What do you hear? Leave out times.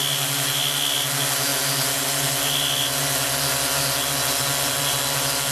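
Multirotor drone's electric motors and propellers humming steadily, a stack of several pitches.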